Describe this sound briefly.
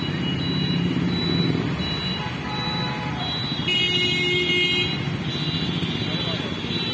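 Steady traffic at a busy road junction: car, auto-rickshaw and motorcycle engines and tyres passing.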